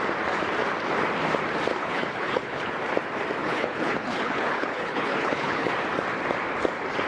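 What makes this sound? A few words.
audience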